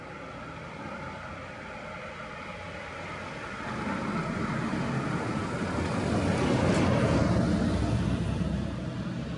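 A vehicle passing by: a rumble that builds about four seconds in, is loudest around seven to eight seconds, and fades near the end, over a steady background hum.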